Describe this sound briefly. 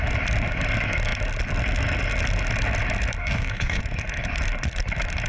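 Dog sled running over packed snow: the steady scraping hiss of the runners on the trail, with a low rumble from the sled's vibration throughout.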